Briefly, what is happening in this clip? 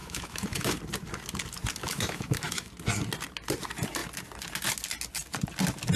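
A small dog scrabbling about inside a plastic bin of wrapping paper rolls: paper crinkling and rustling, with irregular knocks and scrapes on the plastic.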